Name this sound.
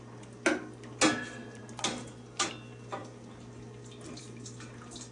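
spoon and pot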